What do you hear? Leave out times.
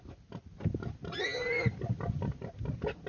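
A warthog grunting and squealing in distress while being attacked by African wild dogs: a rapid string of short grunts.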